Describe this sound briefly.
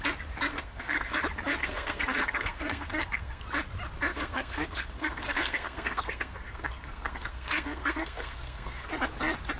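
A flock of ducks quacking, many short calls overlapping, over a steady low hum.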